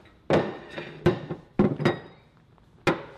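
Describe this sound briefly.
Ceramic mugs and a plate set down hard on a tabletop.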